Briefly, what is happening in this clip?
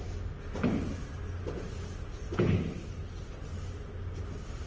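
Steady low machine rumble inside an empty trailer box.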